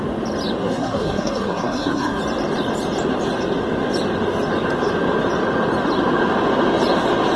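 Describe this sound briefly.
Union Pacific freight train rolling past, a steady rumble of its cars on the rails, with frequent short high-pitched chirps over it.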